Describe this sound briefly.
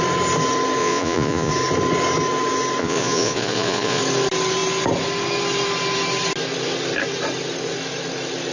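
A workshop machine's motor running steadily with a steady whine, broken by a few sharp knocks or clicks.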